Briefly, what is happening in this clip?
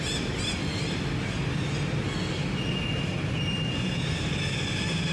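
Outdoor ambience: a steady low rumble throughout.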